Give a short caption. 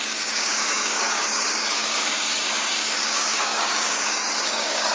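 Pressure washer running steadily, its pump motor whining under the hiss of the high-pressure water jet spraying through a radiator's fins.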